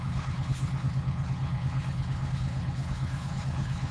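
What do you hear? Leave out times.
GE diesel locomotives working at full throttle, a steady deep engine drone, as distributed power shoves a heavy coal train up a grade.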